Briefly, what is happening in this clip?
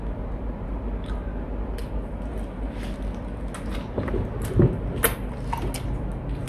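Rottweilers chewing small treats taken from a hand: irregular wet clicks and crunches of teeth.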